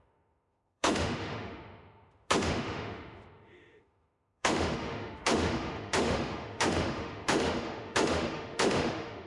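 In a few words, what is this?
gunshot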